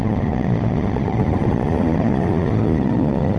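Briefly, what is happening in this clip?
Enduro motorcycle engine running under way, with a dense steady rushing noise over it.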